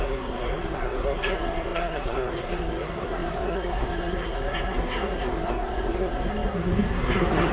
Severodvinsk, Russia - conditioner in the backyard shop Majak
conditioner in the backyard shop Majak
recorded on zoom h4n + roland cs-10em (binaural recording)
Кондиционер во дворе магазина "Маяк"